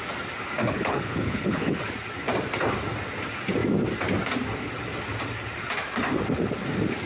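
Narrow-gauge train carriage running along the track: a steady rumble with sharp clicks in pairs as the wheels pass over rail joints, and a louder low burst about halfway through.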